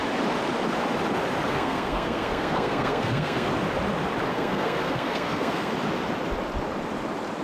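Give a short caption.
Rushing whitewater of a river rapid, heard from a kayak in the current, as a steady loud wash of water noise.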